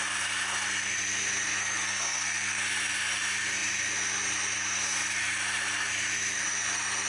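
Tormek wet grindstone running with a steady motor hum while the coarse side of a stone grader is pressed against the turning wheel, giving a steady gritty hiss of stone on stone. The wheel is being graded coarse, ready for heavy reshaping of a tool.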